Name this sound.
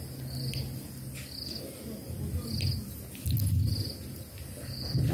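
insect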